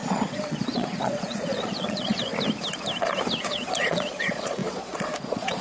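Cows munching bananas fed by hand. Through the middle a bird gives a rapid run of quick falling chirps, and there is one sharp knock about three seconds in.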